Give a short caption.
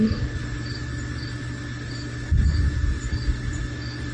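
Insects chirping in a steady, even rhythm over a faint low hum.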